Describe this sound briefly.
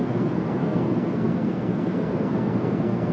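A steady, loud drone with several held low tones, unbroken throughout.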